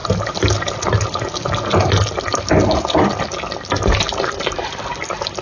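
Wooden spatula stirring a wet meat and tomato curry in an aluminium pressure-cooker pot, with liquid sloshing and bubbling and several sharp knocks of the spatula against the pot, the loudest about two and a half and three and a half seconds in.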